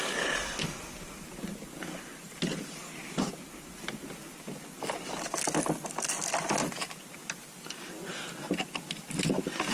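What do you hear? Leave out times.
Irregular knocks, clicks and rustles of a caught fish and fishing gear being handled on a plastic kayak deck.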